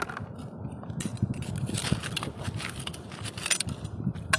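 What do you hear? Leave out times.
A few sharp clicks and scrapes of hard shell and coral stone as sea snails are picked off a coral rock, over a steady low rumble.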